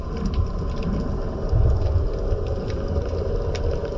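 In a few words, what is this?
rumble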